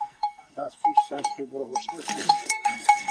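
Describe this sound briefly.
Goat bells clinking over and over as a herd of goats moves about, with goats and kids bleating among them.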